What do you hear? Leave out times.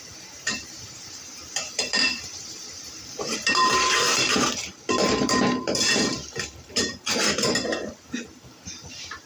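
Steel ladle scraping and clanking against the sides and bottom of an aluminium cooking pot as thick masala is stirred. A few light taps come first.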